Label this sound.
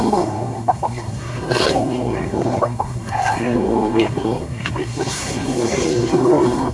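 cat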